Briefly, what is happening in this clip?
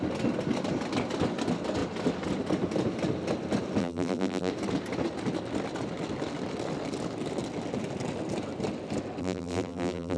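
Wheels rolling over a tiled floor, a continuous rapid rattling clatter.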